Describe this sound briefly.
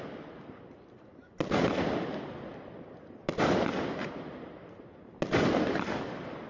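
Lesli Fireworks Snow Shadow.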